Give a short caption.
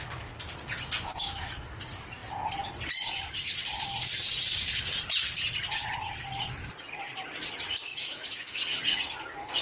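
Caged pet birds chirping and calling over and over in short notes, with a few sharp clicks from the wooden perch and its fitting being handled against the wire cage.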